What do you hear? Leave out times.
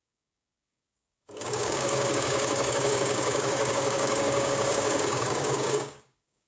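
Overlocker (serger) stitching a side seam of a stretch-fabric garment, running in two stretches.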